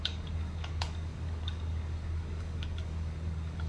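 A few faint, scattered small clicks as the M4 screws are tightened into the back of a Trail Tech Vapor speedometer on its handlebar bracket, over a steady low hum.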